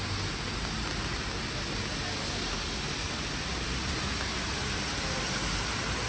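Steady hiss of rain falling on a city street, mixed with passing traffic and a low rumble underneath.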